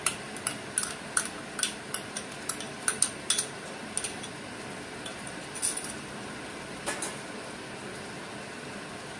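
A metal spoon clinking and scraping repeatedly against a glass bowl as a wet tomato-chilli paste is tipped into hot oil, over a steady sizzle of potatoes frying in a kadai. The clinks come thick for about four seconds, then only once or twice more.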